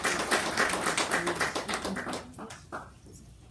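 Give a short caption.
A small audience applauding.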